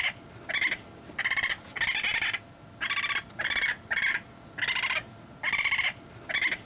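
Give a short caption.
Raccoon calls.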